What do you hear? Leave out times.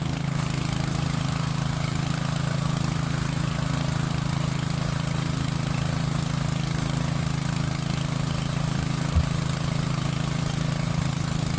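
Doosan crawler excavator's diesel engine running steadily, a low even drone that does not rev up or down.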